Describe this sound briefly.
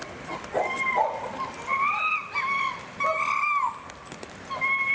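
Excited chimpanzees calling loudly.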